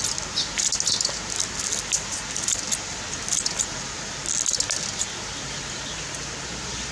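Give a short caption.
Scissors snipping fresh red chilies over a wok: a run of short, sharp snips in irregular clusters, with small pieces dropping into the pan.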